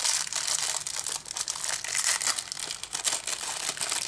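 Thin clear plastic LEGO parts bag crinkling and crackling in the hands as it is pulled open, a steady run of rapid sharp crackles.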